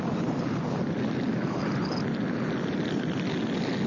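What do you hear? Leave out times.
Heavy wind noise buffeting the microphone over a Bajaj Pulsar NS200 motorcycle's single-cylinder engine running steadily at cruising speed.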